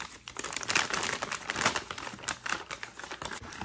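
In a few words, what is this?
paper packaging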